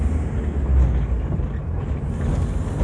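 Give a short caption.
Steady low rumble of a small manual-transmission car's engine and tyres, heard inside the cabin while it rolls slowly forward in first gear.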